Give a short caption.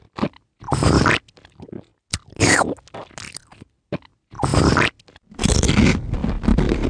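Close-up eating sounds: scattered crunches and bites.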